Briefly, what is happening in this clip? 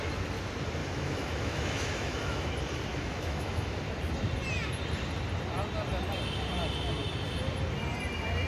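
Steady road-traffic noise with a low rumble, mixed with people's voices talking nearby.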